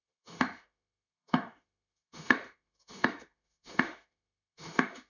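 Sharp kitchen knife slicing a pointed cabbage into thin strips on a wooden cutting board: six cuts about a second apart, each a short crunch through the leaves ending in a knock of the blade on the board.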